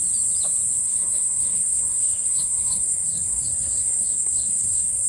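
Steady, high-pitched insect drone, the loudest thing throughout, with a bird's short falling chirps repeating three or four times a second and faint, lower wavering calls beneath.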